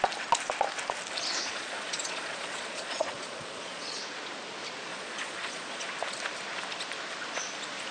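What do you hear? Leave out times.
Heavy hand-held grinding stone scraping and knocking against a stone slab as it grinds soaked lentils into vada batter.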